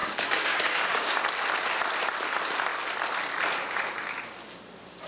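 Audience applauding, a dense patter of many hands clapping that fades away about four and a half seconds in.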